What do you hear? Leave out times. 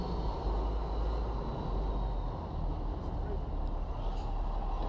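Dense city street traffic heard from among the vehicles: a steady, loud rumble of engines and road noise from cars, taxis, trucks and buses.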